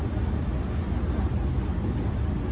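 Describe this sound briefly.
Steady running noise inside the cabin of a JR East E231 series 1000-number electric commuter train travelling at speed: a continuous low rumble of the wheels on the track.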